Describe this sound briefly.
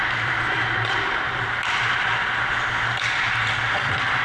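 Ice hockey game heard from beside the goal: a steady wash of skates on the ice, with about five sharp clacks of sticks and puck scattered through, over a steady low hum.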